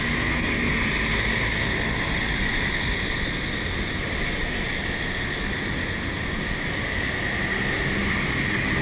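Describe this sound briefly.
Steady whine of the electric motors and propellers of a radio-controlled aircraft carrying the camera, swelling and easing slowly, over low wind rumble on the microphone.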